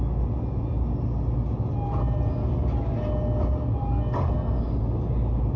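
Musashino Line electric train standing with a steady low hum. About one and a half seconds in, the door chime sounds a repeated falling two-note signal, then the doors close with a thud.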